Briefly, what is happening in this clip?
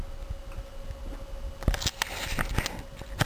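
Shiba Inu barking up at a spider on the ceiling.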